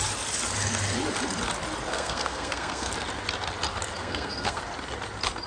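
LGB garden-scale model train, a small steam locomotive with coaches, rolling close past on its track: running noise with many wheel clicks over rail joints and a steady low hum beneath.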